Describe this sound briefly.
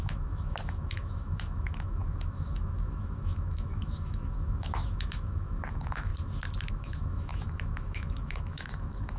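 Fingertips massaging cream over a rubbery mannequin face, close-miked. A constant irregular patter of small wet, sticky clicks and squelches rides over a steady low rumble of hands sliding on the surface.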